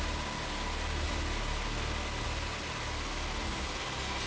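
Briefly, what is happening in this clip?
UH-60 Black Hawk helicopter in flight, heard from inside the cabin: a steady, heavy low rumble of rotor and turbine noise with a rushing hiss over it.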